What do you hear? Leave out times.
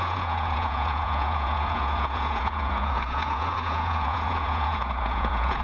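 Dirt bike engine running steadily as the bike rides a dirt track, mixed with heavy wind noise on the frame-mounted microphone.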